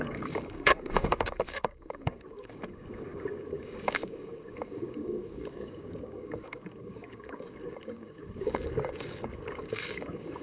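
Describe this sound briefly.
Underwater rush of water and bubbles picked up through a diving camera, swelling and ebbing in surges.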